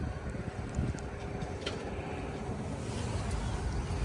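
Low outdoor background rumble, with a few faint ticks, one a little before the halfway point.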